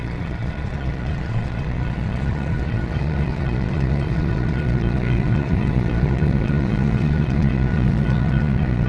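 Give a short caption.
HO scale model freight train with locomotive sound.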